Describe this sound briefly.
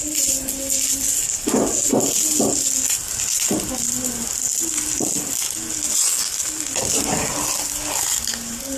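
Kefta-stuffed flatbread cooking in a nonstick frying pan.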